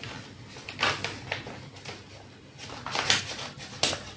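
A sheet of paper handled and folded by hand: a few short rustles and crinkles over a low steady room hum.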